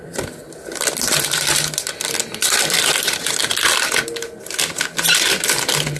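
Wrapper of a 2020 Absolute Football trading-card pack crinkling and tearing as it is ripped open by hand, in a string of quick rustling bursts starting about half a second in.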